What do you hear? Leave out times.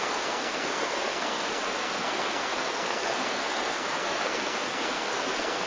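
Shallow river water running steadily, an even rushing sound.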